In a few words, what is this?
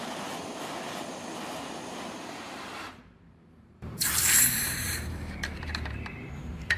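gas torch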